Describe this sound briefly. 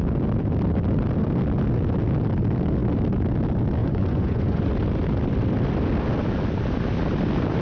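Loud, steady rush of wind and road noise from a moving car, with wind buffeting the microphone.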